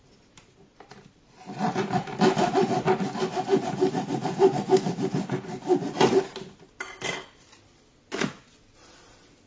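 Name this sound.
filing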